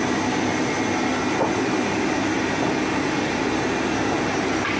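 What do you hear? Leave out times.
MSP-800 multi-rip circular saw machine running steadily, ripping glued plywood into strips in one pass. It makes a loud, even machine noise with a faint low hum under it.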